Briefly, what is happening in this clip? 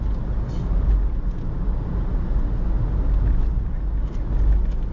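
A car driving on city roads: a steady low rumble of engine and road noise with tyre hiss.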